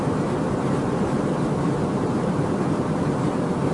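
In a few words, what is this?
noise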